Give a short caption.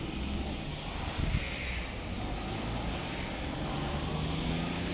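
Street traffic.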